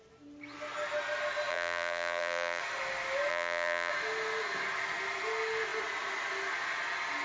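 TOTAL electric paint spray gun switched on about half a second in, its motor running steadily with a loud airy hiss as it sprays paint.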